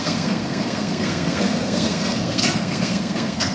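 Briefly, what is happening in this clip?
A freight train of covered hopper cars rolling past at low speed, with a steady rush of steel wheels on rail and scattered sharp clacks at the rail joints.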